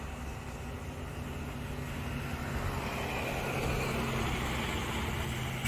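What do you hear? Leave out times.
Road traffic: a low steady rumble.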